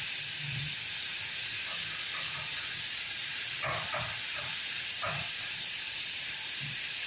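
Garlic and cumin seeds sizzling in hot oil in a small pan, a steady frying hiss as the tadka browns, with a few faint clicks about four and five and a half seconds in.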